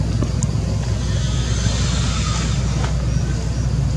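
Steady low background rumble, with a few faint short high chirps in the second half.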